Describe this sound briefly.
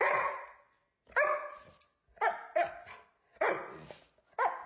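Dog barking.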